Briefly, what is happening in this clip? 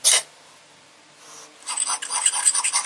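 Hand file rasping back and forth on a brass blowtorch fitting held in a vise, in regular strokes. A run of quicker, lighter strokes follows a short pause, broken by two sharp clicks.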